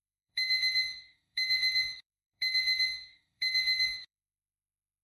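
Phone alarm going off: four bursts of rapid high-pitched beeps, about one burst a second, each burst a quick run of about five beeps. It stops after the fourth burst.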